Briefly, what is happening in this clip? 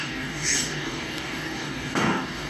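Hand hammer striking red-hot steel on an anvil.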